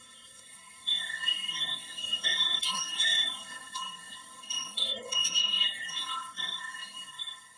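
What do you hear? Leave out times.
Chimes ringing: many high, clear notes struck at random and left to ring on.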